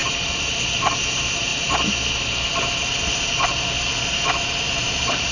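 Mazak Integrex mill-turn machine running an end mill through finish passes on a pocket: a steady hum and hiss with a high-pitched whine, and a soft tick repeating a little more than once a second.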